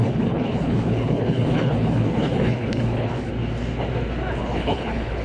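Electric multiple-unit train running along the line: a steady low rumble of motors and wheels on rail, with a few faint clicks.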